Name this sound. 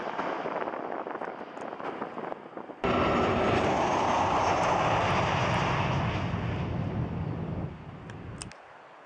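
jet airliner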